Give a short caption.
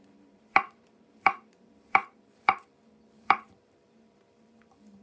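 Chef's knife slicing a banana on a wooden cutting board.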